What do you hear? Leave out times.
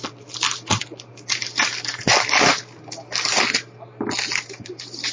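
Foil wrappers of Bowman Chrome baseball card packs crinkling and tearing as packs are ripped open and the cards inside handled.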